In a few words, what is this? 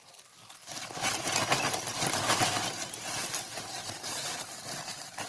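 rustling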